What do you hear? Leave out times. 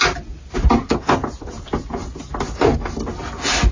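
Irregular light clicks and knocks of a screwdriver and hands on the plastic back case of an HP Pavilion 23 all-in-one computer as its screws are tightened.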